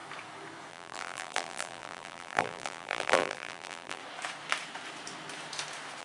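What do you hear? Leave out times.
Thin plastic food containers and lids handled on a wooden countertop: scattered clicks, light knocks and plastic crackles as a seal is peeled and bean sprouts are moved between tubs.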